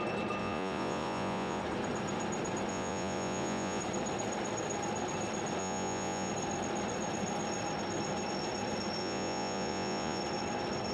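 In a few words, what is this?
milling machine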